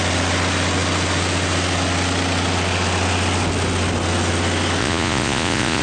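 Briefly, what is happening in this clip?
Cummins NT855G turbocharged inline-six diesel engine of a 230 kW generator set running at a steady, unchanging speed.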